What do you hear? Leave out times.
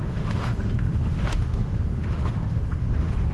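Water lapping and trickling against a kayak's hull on choppy water, over a steady low rumble of wind on the microphone, with scattered small splashes.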